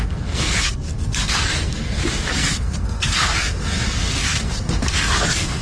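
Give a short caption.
A hand scraping and scooping dry sand out of a narrow hole, digging down to a large razor clam: a run of repeated scratchy rustles, with a steady low rumble underneath.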